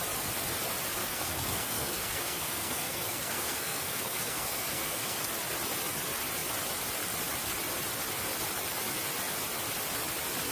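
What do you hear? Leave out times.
Fudō Falls, a tall waterfall sliding down a broad rock slab, rushing steadily with a heavy flow of water.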